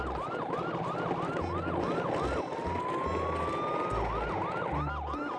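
Siren yelping, a quick sweep repeating about three times a second, which switches near the middle to one slow rising wail for about a second and a half and then returns to the fast yelp; low stepped bass notes run underneath.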